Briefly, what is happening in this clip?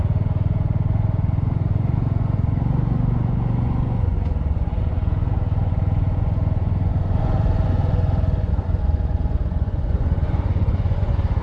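Bajaj Boxer 150 motorcycle's single-cylinder four-stroke engine running under way, its speed shifting now and then.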